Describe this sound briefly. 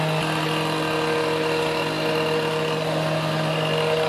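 Handheld rescue cut-off saw spinning up and running at a steady high pitch.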